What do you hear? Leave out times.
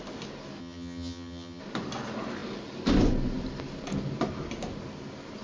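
Scattered knocks and clatter of things being handled, like pots and utensils.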